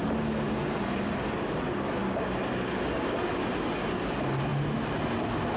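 Tosaden streetcar running past on street-running track, a steady rolling noise with a faint low hum.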